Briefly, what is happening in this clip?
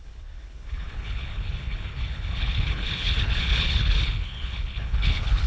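Wind buffeting the microphone: a constant low rumble.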